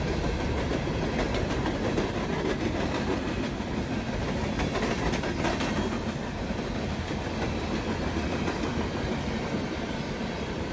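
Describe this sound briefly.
Freight cars of a coal train rolling past: a steady rumble and rattle of steel wheels on rail, with occasional sharp clacks.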